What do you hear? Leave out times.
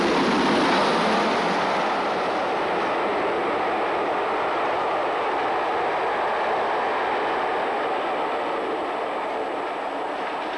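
BR Standard Class 4 2-6-4 tank steam locomotive and its coaches running through a station, wheels clattering over the rail joints.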